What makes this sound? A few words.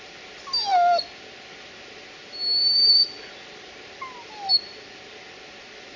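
dog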